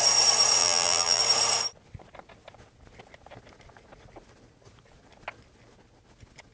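Metal lathe running with a steady high whine and low hum while a twist drill in the tailstock bores into a spinning brass workpiece; the running noise stops abruptly about one and a half seconds in. Faint metallic clicks and ticks follow as a tap in the tailstock chuck is worked into the drilled hole by hand.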